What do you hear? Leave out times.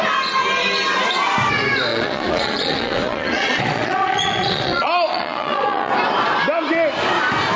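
Basketball game play on a hardwood gym floor: the ball bouncing and sneakers squeaking in short chirps, with voices of players and spectators carrying in the echoing hall.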